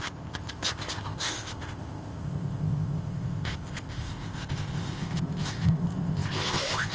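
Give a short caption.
Aluminium foil crinkling and scraping in short scratchy bursts as a dial thermometer's probe is worked into a foil-wrapped brisket.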